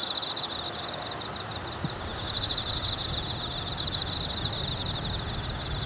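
Insects trilling in a steady chorus of fast, pulsing high notes, over a low rumble that builds from about one and a half seconds in.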